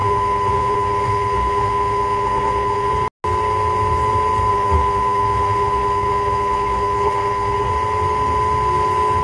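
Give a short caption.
Train running slowly, heard from on board.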